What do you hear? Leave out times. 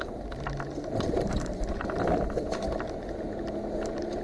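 Off-road vehicle's engine running while it drives over a rough, muddy track, heard from inside the cab, with frequent knocks and rattles as it goes over bumps.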